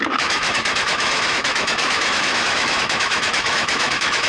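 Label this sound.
anti-aircraft gun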